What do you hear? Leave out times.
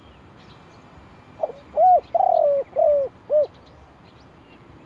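Spotted dove cooing.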